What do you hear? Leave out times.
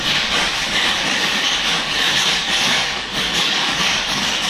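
A dog chewing and smacking as it eats fried rice off a banana leaf, heard close up as a steady run of small wet clicks and smacks.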